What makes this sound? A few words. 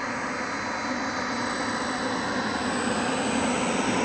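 jet turbine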